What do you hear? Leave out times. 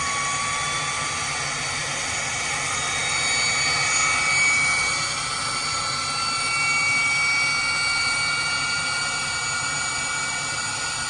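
Morane-Saulnier MS.760 Paris's Turbomeca Marboré turbojets running, heard from the cockpit.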